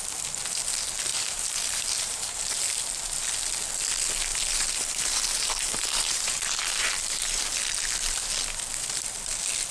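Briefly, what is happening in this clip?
Redwood model house burning in open flame: a steady wood fire crackling and popping.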